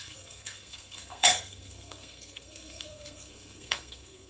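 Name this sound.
frying pan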